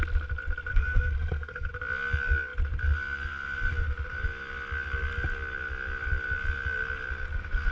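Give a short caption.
Two-stroke 65cc motocross bike engine revving up and down repeatedly as the rider works the throttle through corners and straights, with a steady high whine above it. Heavy wind buffeting rumbles on the bike-mounted microphone.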